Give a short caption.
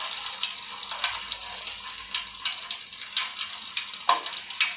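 Battered banana fritters frying in hot oil in a wok: faint, irregular crackling and sizzling over a soft hiss.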